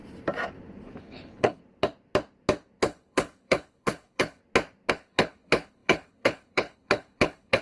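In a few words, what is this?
mallet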